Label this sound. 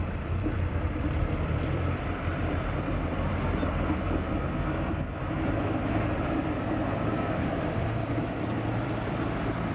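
tractor engine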